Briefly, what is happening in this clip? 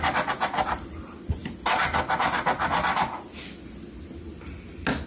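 A coin scraping the coating off a scratch-off lottery ticket in three bursts of rapid back-and-forth strokes, with short pauses between.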